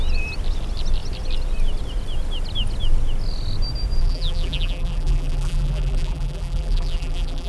Nationale Park Hoge Veluwe, Netherlands - Hei
Soundfield mic (blumlein decode) Birds, wind, military aeroplane